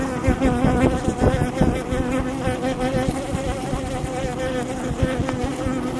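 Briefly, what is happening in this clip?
Honey bees buzzing around a hive: a steady, slightly wavering hum of many bees. Underneath runs an uneven low rumble.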